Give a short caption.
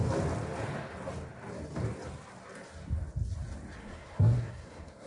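Water from a garden hose splashing onto and running off a black plastic doghouse as it is rinsed.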